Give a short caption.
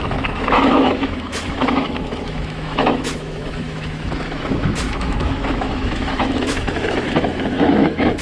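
Mountain bike riding down a dirt singletrack: tyres rolling and crunching over loose dirt, with wind rumbling on the camera's microphone and the bike rattling over bumps.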